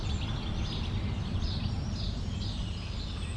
Via S. Francesco, Serra De Conti AN, Italia - giardini museo arti monastiche
Ambience with different birds, water dripping, some traffic from distance.
(xy: Sony PCM-D100)